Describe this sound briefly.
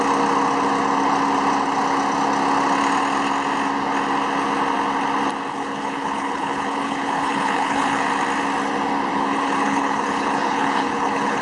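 Engine of a boom-mounted tree-trimming machine running steadily while it works storm-downed trees, giving an even mechanical drone.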